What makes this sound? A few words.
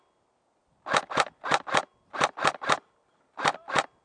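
airsoft rifle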